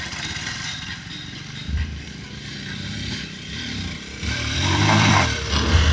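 Motocross dirt bike engine running as the bike climbs toward the microphone and pulls up, growing louder from about four seconds in.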